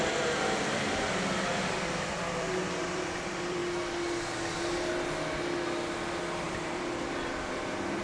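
Steady mechanical hum, with a held low tone coming in about two and a half seconds in.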